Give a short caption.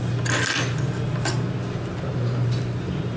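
Small scattered clicks and taps of hand tools handled on a repair bench.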